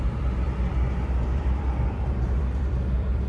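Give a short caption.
Road noise inside a moving car: a steady low rumble of tyres and engine.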